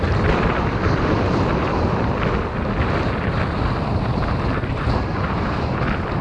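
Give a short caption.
Steady wind buffeting the microphone of a camera mounted on a windsurf board sailing across choppy sea, mixed with water rushing and slapping against the board.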